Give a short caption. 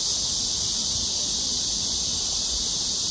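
Dense, steady chorus of insects.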